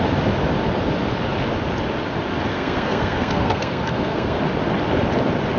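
Steady road noise of a car driving slowly, heard from inside the cabin: tyres hissing on wet pavement, with a few faint ticks about three and a half seconds in.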